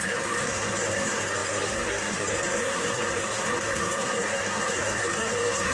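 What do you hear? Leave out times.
Potter's wheel spinning with a steady hum, with the wet swishing of water-lubricated clay under the potter's hands as he pulls up the walls of a pot.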